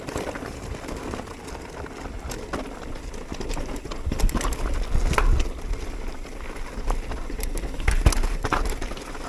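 Mountain bike rolling down a rocky gravel singletrack: tyres crunching over stones, with frequent sharp knocks and rattles from the bike, and low wind buffeting on the microphone.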